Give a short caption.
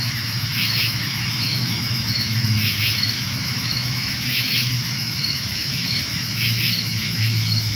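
A chorus of crickets and other night insects: a steady high trill.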